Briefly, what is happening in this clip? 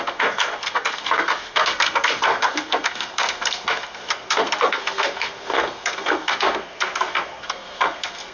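Plastic laundry basket clattering and scraping on carpet as a dachshund paws at it and shoves it around.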